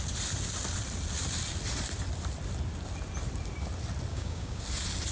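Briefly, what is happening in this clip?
Buff Orpington hens rustling and scratching through dry straw as they peck.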